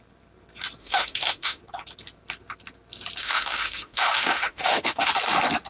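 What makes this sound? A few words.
card pack wrapper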